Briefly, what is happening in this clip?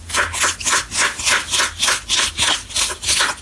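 A knife cutting young prickly pear (nopal) cactus paddles on a wooden cutting board.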